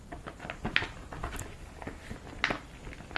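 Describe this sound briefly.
Paper sheets of an instruction manual rustling and crackling as they are handled and shifted in the hands: a few short, scattered crackles.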